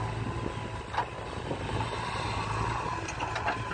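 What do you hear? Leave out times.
JCB 3DX backhoe loader's diesel engine running steadily under load while the backhoe arm digs and lifts a bucket of mud.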